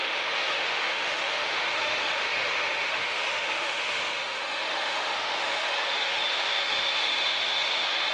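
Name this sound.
jet engine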